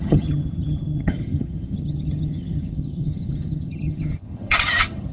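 Camera shutter sound as a photo is taken: a quick double click about four and a half seconds in, after a single faint knock near the start. Near the end the sound drops out to dead silence.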